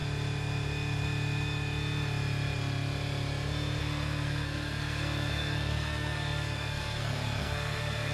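Honda CBR400RR's inline-four engine idling steadily.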